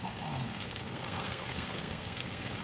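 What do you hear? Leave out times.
Shredded coleslaw mix sizzling in oil in a stainless steel skillet: a faint, steady frying hiss, with a few light clicks from stirring.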